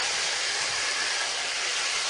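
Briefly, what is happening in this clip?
Chicken, peppers and mushrooms sizzling steadily in a hot frying pan as corn and kidney beans are added.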